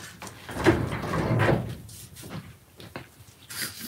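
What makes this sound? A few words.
handling noise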